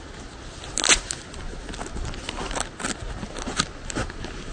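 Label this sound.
footsteps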